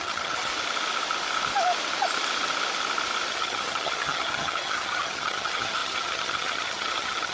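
Dusk chorus of calling night animals: a steady, fast-pulsing high trill from many callers at once. A few short squeaky calls come about two seconds in.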